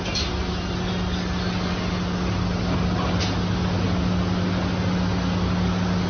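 Steady machine hum with a low drone and a second tone above it, over an even background noise, with a couple of faint clicks.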